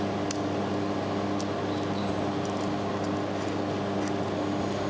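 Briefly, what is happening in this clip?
Steady machine hum with an even fan-like rush, from the laser welding machine running, with a few faint light clicks.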